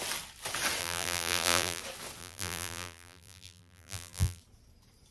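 Wrapping paper rustling and crinkling as a watch is unwrapped by hand, dying away after about two seconds. A single dull thump follows about four seconds in.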